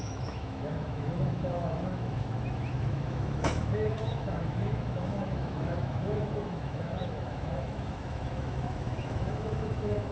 Albarrada, Mompós, Bolívar, Colombia - Barco
Un planchón turístico pasa por el río. Unos niños en la rivera persiguen a un buitre herido.
Depresión Momposina, Bolívar, Colombia